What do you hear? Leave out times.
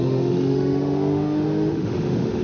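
2005 Suzuki SV650's fuel-injected V-twin engine pulling hard under acceleration, its pitch rising steadily through a gear.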